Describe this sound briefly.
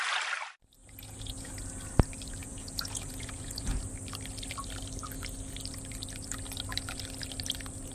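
Water noise in a medaka biotope tub.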